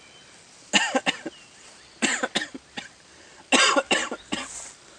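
A man coughing in three short fits, a few harsh coughs each, after breathing the smoke of a black powder flintlock shot.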